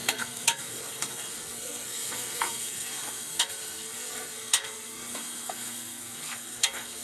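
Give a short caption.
Food sizzling in oil in an aluminium wok as sliced carrots are stir-fried, with a metal spatula scraping and clicking against the pan at irregular moments throughout.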